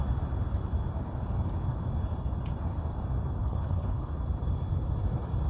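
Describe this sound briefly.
Small gas Bunsen burner's flame burning with a steady low rushing sound while a cigar is held over it to light.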